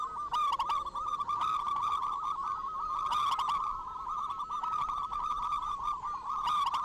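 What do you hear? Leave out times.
Zebra doves (perkutut) cooing loudly, their rolling, warbling coos overlapping almost without a break.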